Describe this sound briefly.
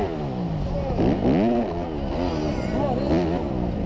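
Motocross bike engine heard close up from on the bike while racing, revving up and falling back over and over as the throttle is opened and closed through the turns and jumps.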